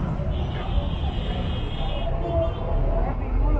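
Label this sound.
street traffic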